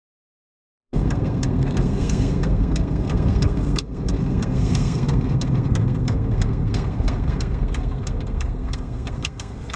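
Vehicle road noise from a moving car: a steady low rumble with frequent sharp clicks and knocks. It starts abruptly about a second in.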